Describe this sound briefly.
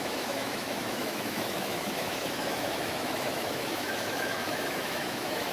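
Steady ambient noise of a busy indoor shopping mall: an even, indistinct hubbub of shoppers with no single voice standing out.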